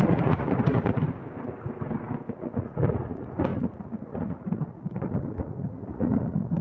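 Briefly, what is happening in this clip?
A loud thunderclap.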